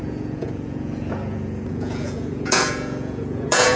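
Steel pot lids being handled and lifted off a large cooking pot: two metallic clanks with ringing, the second and louder one near the end, over a steady low hum.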